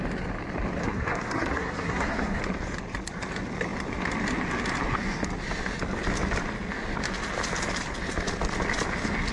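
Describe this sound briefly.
Mountain bike ridden along a dirt singletrack trail: a steady rush of tyre and wind noise with frequent rattles and knocks from the bike over bumps.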